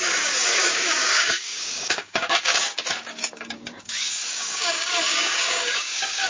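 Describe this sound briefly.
Angle grinder cutting through a steel car fender.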